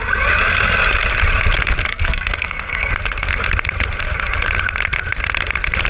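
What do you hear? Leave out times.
Onboard sound of a Traxxas RC car driving hard over pavement and snow: its motor and gears whine, rising and falling in pitch with the throttle, over heavy tyre and wind rumble.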